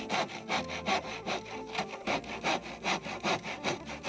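Hand saw cutting through a wooden boat plank in quick, even back-and-forth strokes, about three to four a second.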